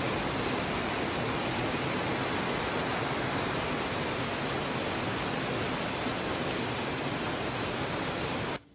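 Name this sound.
rain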